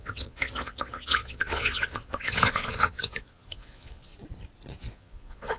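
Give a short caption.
Hands scooping and swishing water in a plastic basin, with water splashing and dripping back in from cupped hands.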